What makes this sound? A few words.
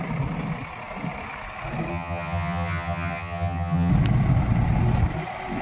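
backhoe loader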